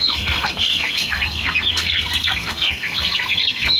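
A brood of young broiler chicks peeping: many overlapping high, short chirps, several a second.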